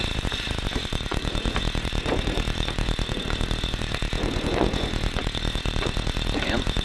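Rally car engine idling at a standstill, heard from inside the cabin, with a steady high tone over it.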